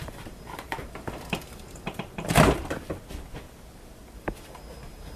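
Refrigerator being opened by hand: scattered light clicks and knocks of handling. A short, louder rustling thud comes a little under two and a half seconds in, and a sharp click follows near the end.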